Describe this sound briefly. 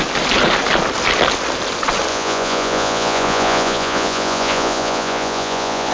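Steady rain falling, with a few short sharp clicks scattered through it.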